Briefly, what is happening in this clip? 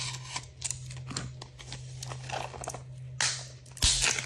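Wrapping or packaging being torn open and crinkled by hand, with close, crackly rips.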